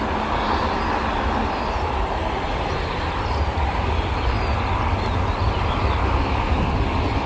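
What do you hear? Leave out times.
Distant Boeing C-17 Globemaster III on landing approach, its four turbofan engines heard as a low steady rumble that grows slowly louder as it nears.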